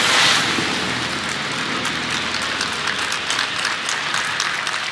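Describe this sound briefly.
Audience applauding.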